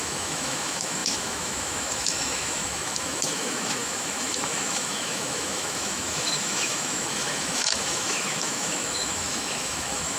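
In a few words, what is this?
insect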